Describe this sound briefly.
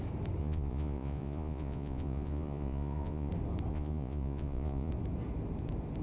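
Steady low rumble of an airliner cabin in flight, engine and airflow noise heard through the fuselage during the descent.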